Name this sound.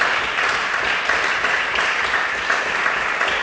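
audience applause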